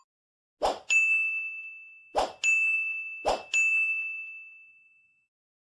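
Three bright metallic dings, each coming just after a short sharp hit and left ringing to fade out. The last one rings longest, about a second and a half.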